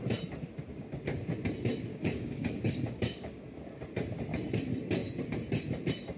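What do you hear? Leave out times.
ICF passenger coaches passing, their wheels clattering over the rail joints in a steady run of clickety-clack beats over a low rumble.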